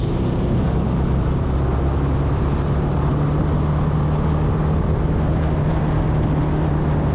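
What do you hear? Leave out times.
Motorcycle engine running at a steady cruising speed with constant wind and road noise.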